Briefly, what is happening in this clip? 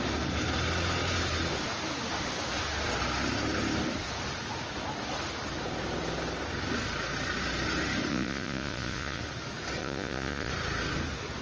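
Longtail boat's engine running steadily under way, with the rush of water and wind past the boat.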